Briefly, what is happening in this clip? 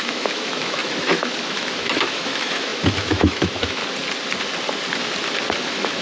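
Steady rain falling, with scattered light knocks and a few dull thumps as wooden beehive boxes are handled.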